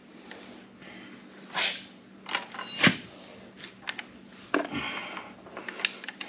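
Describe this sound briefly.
Metal hand tools and bolts clinking and clicking at irregular intervals as the bracket bolts of a motorcycle engine guard are worked on by hand, over a faint steady hum.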